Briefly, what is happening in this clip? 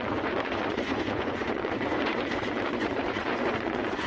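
Steady rush of wind buffeting the microphone on a moving motorcycle, over the motorcycle's engine running.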